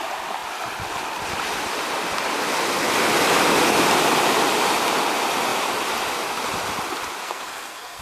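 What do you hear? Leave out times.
Small ocean waves washing up on a sandy beach.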